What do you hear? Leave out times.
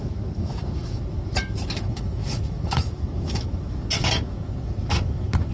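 Rustling and scattered clicks and taps of small objects being handled.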